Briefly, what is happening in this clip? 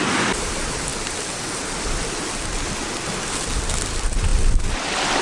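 Wind gusting across the microphone over choppy water.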